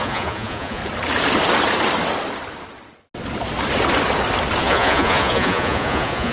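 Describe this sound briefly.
Rushing water, a steady hiss that swells and ebbs.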